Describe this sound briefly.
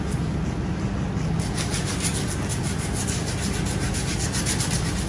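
Foot file rasping back and forth over the sole of a foot in quick, rhythmic strokes, working down hard skin.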